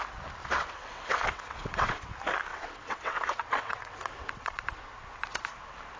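Footsteps of a person walking along a path at an unhurried pace, a step roughly every half second or so, with lighter clicks and rustles in the second half.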